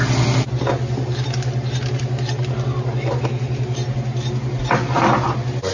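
Low, fast-pulsing electrical hum of an induction cooktop, which stops suddenly about five and a half seconds in. A short high squeak glides up and down at the start, and there is a click with a brief squeak about four and a half seconds in.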